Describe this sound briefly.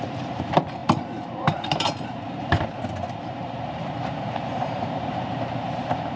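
Carrier gas furnace running on a heat call, with the steady whirring hum of its newly replaced inducer fan motor.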